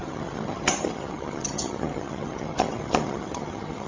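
Scissors snipping through a cardboard box sleeve: a handful of short, sharp snips, the loudest about a second in, all fairly faint.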